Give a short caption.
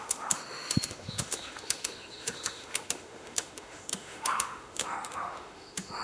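Ratchet strap being cranked tight around a wooden beehive.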